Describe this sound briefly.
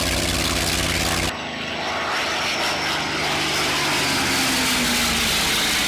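Piston engines of WWII German fighters, a Focke-Wulf Fw 190 A-5 and a Messerschmitt Bf 109 E-3, in several shots.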